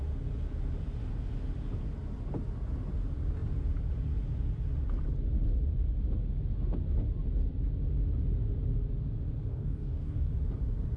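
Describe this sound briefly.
Daihatsu Mira Tocot kei car with its three-cylinder 660 cc engine, driving: a steady low rumble of engine and road noise with a few light knocks.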